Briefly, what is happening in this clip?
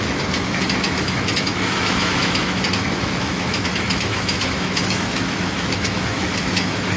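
Ball chocolate foil-wrapping machine running: a steady hum under a rapid, uneven clatter of clicks from its moving mechanism.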